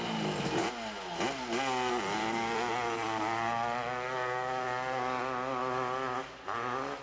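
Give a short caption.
Dirt bike engine revved in repeated blips, each note falling away, with some crackle, at the bottom of a hillclimb.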